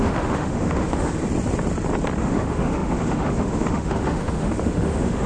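Steady wind rush buffeting the microphone of a moving motorcycle, with road and engine noise underneath.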